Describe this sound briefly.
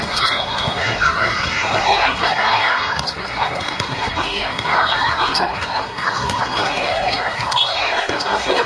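A basketball being dribbled and bounced on a hard court, a string of sharp knocks, amid the voices of players and spectators talking and calling out.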